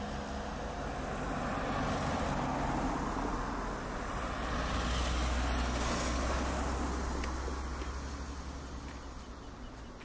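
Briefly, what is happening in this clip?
Motor vehicles going past on a road, with engine hum and tyre noise.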